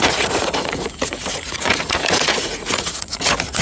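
Cardboard box being opened by hand: flaps and paper inside rustling and crinkling, with a cluster of sharp crackles about two seconds in and two more near the end.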